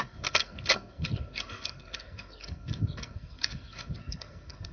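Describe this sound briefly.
A knife cutting and scraping at a small animal carcass on a wooden plank.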